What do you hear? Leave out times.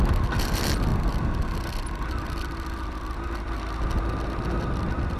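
Honda motorcycle engine running under way with wind rushing over the microphone.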